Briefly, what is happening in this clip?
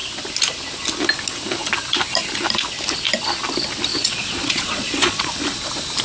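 Sounds of people eating at a shared meal: light, irregular clicks of chopsticks and spoons against bowls, with chewing.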